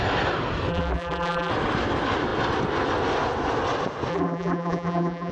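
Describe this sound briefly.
A Boeing 737-800's two CFM56-7 turbofan engines as the airliner passes low overhead on final approach with its gear down: a loud, steady jet roar.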